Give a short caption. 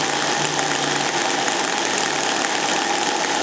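Technopower seven-cylinder model radial engine running.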